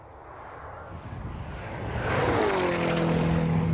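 A car passing at high speed: a rush of engine and road noise builds, and about two and a half seconds in the engine note drops in pitch as the car goes by, then holds steady.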